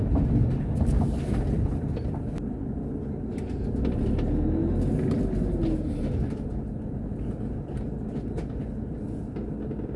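2010 Bessacarr E540 motorhome driving slowly over a gravel farm track and onto grass, heard from inside the cab: a steady low engine and road rumble with scattered small clicks and rattles. A brief tone rises and falls about halfway through.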